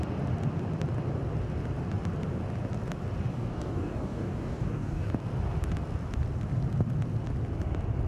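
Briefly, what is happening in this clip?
Rain falling steadily with many small drop ticks, over the low rumble of a Boeing 737-800's CFM56-7B jet engines as the aircraft taxis on a wet runway.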